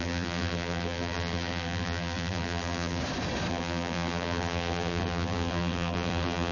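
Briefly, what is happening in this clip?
Freight cars of a Union Pacific mixed freight train rolling past, a steady rumble of wheels on rail that holds at one level throughout.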